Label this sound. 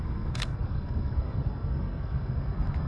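camera shutter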